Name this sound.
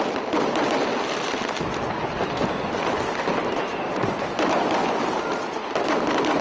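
fireworks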